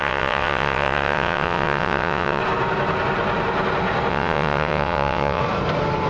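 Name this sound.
crossing bell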